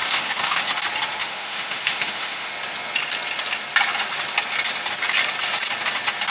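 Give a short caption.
Hands working inside an opened fluorescent ceiling fixture: irregular small clicks and rattles of wires and metal parts being handled, busiest in two stretches.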